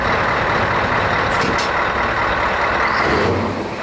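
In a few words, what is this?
truck engine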